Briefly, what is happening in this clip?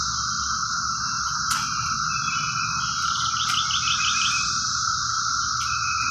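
Cicada chorus droning steadily and unbroken.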